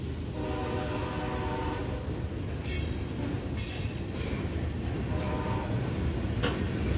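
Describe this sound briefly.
Locomotive air horn, a Nathan K5HL five-chime, blowing a series of blasts for the grade crossing: a long one, two shorter ones.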